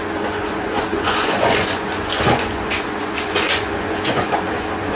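Soft rustling and scattered light clicks of hands handling the plastic and cardboard packaging of a Blokees Transformers kit, over a faint steady hum.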